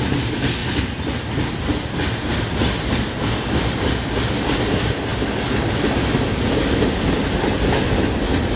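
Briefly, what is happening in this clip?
Freight train of boxcars and covered hopper cars rolling past: a steady low rumble of steel wheels on rail, with repeated clicks as the wheels cross rail joints.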